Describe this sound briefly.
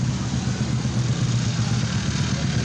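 Small motorcycle engines running steadily as scooters ride through a flooded street, with voices in the background.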